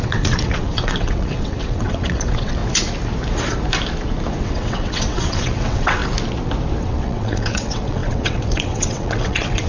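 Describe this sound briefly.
Close-up eating sounds: chewing and wet mouth smacks with many scattered sharp clicks as baby macaques and a person eat small soft pieces of food, over a steady low hum.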